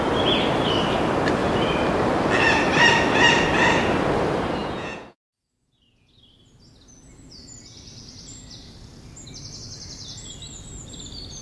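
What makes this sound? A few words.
birds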